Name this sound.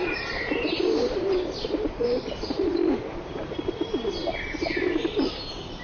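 pigeon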